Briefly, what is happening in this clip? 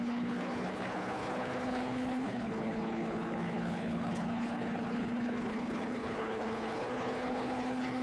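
MG ZR 105 race car's 1.4-litre four-cylinder engine running hard under load.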